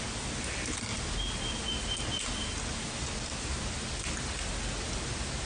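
A handful of faint clicks and taps from a plastic gear rack being handled and pressed against a wooden board, fixed on with double-sided tape.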